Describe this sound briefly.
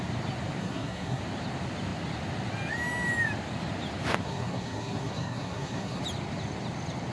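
Nar-Madi waterfall running full after heavy rain, its water pouring from the dam spillways as a steady rush.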